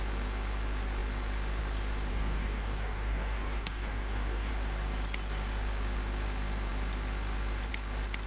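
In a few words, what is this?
computer hum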